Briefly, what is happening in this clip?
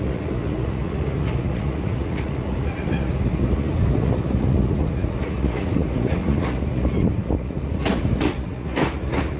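An express train running on its track, heard from on board: a steady rumble of wheels on rails.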